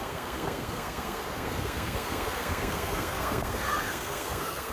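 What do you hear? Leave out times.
Ocean surf breaking and washing in among wooden pier pilings.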